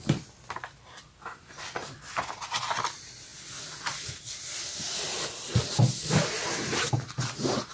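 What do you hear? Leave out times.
Paper and the protective cover sheets of diamond-painting canvases being handled, rustling and crinkling in two longer spells, with many small clicks and taps in between.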